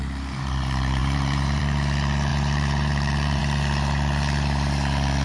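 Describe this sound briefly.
New Holland TD80 tractor's diesel engine running steadily under load as its rear implement works wet paddy mud.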